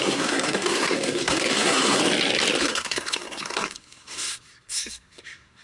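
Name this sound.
skateboard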